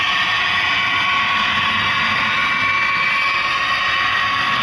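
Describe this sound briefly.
Roco Ontario Northland Northlander model trainset running along its track, its ESU DCC sound decoder playing diesel engine sound over the rolling of the wheels on the rails.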